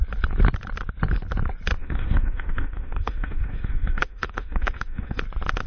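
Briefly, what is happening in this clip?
Mountain bike descending a rocky trail: a rapid, irregular clatter of knocks and rattles as the tyres and bike jolt over loose stones, over a continuous low rumble.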